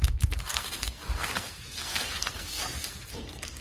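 Clear plastic bag around an air-layer root ball crinkling and rustling as it is handled and snipped with scissors, with scattered small clicks. A few dull low bumps come in the first half-second.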